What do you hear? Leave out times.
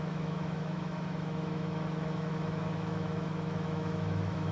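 Fractal (Lichtenberg) wood burner at 10,000 volts running: a loud steady electrical hum with a fizzing crackle as arcs burn branching tracks into walnut.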